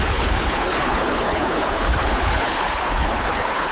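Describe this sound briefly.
Wind buffeting the microphone over a steady wash of ocean water, with a heavy, uneven low rumble.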